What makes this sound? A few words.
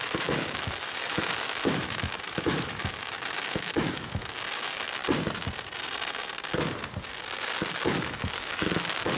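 firework cake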